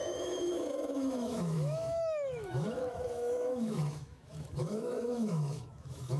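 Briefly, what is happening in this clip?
A lion roaring in a series of about five long roars, each rising and falling in pitch.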